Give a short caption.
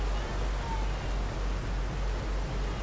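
Passenger ferry under way: a steady rush of wind and churning wake water over a low engine rumble.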